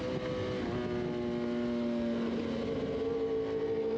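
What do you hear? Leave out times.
Kawasaki ZX-10R's inline-four engine heard onboard at track speed, its pitch climbing, falling and stepping with throttle and gear changes, over constant wind rush.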